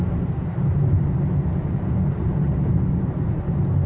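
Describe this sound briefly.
Steady road and engine noise heard inside a car's cabin at highway speed on wet pavement, a constant low rumble.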